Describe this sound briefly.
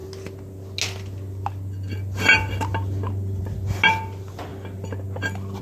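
Metal clinks and knocks as a brake caliper is handled and turned over in the hands, with a metal tool tapping against it. About eight separate clinks.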